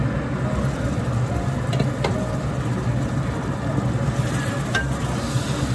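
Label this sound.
stirring food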